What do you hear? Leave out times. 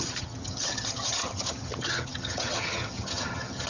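Smoked beef cheeks being picked off a smoker's metal grate by a gloved hand and dropped into an enameled pan: soft, irregular clicks, taps and wet handling noises, over a faint steady low hum.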